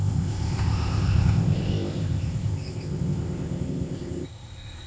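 A motor vehicle's engine passing by: a low hum that grows louder to a peak about one and a half seconds in, then fades away.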